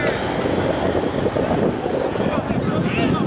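Wind buffeting the camcorder microphone in a loud, rough rumble, with shouting voices breaking through near the start and again about two and a half seconds in.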